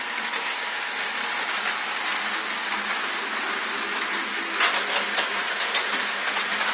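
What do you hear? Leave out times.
Model freight train running on the layout's track: a steady hiss of wheels rolling on rail with a faint thin whine, broken by scattered sharp clicks.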